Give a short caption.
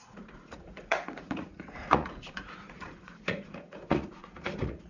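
Metal tools clinking briefly.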